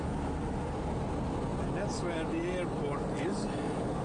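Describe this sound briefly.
Steady cabin drone of a 1977 Volkswagen Kombi campervan's rear air-cooled flat-four engine and road noise, cruising at a constant speed on a highway.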